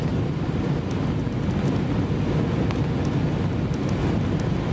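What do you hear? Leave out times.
Steady in-flight cabin noise of an Airbus A319: a loud, even low rumble of engines and rushing air, heard from a window seat beside the wing.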